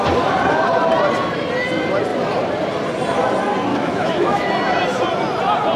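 Indistinct voices talking and chattering, no words clear enough to make out, over a steady outdoor background.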